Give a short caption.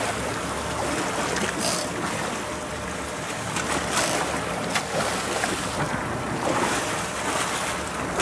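Sea water rushing and churning against the side of a boat, with wind buffeting the microphone.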